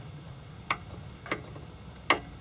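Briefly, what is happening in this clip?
Light metal-on-metal clicks as a piston and its wrist pin are handled and fitted onto the connecting rod of a Honda PA50II moped engine. About six irregular clicks.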